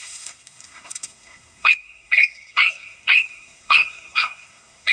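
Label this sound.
dog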